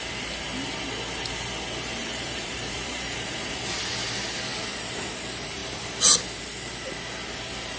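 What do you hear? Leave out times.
Steady hiss, with about eight brief, sharp noises scattered through as a hex key tightens screws on a spin indexer's spindle.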